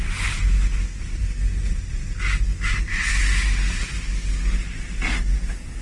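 Steady low rumble, with short rustling and brushing noises now and then as a fabric shower curtain is pushed aside and the phone is handled.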